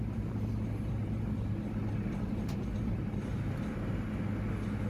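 Cabin noise of a Fiat car being driven at road speed: a steady engine drone under the rumble of the tyres on the road.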